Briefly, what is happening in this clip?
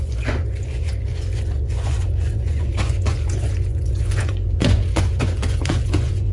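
Paper towel rustling and crinkling as hands pat a raw whole chicken dry, with soft squishing of the wet skin.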